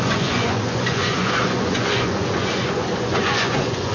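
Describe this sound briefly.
Gopchang and shredded cabbage sizzling on a hot flat griddle while metal spatulas stir and toss them, with repeated scrapes and clicks of metal on the griddle.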